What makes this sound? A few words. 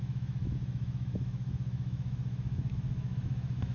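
vehicle engine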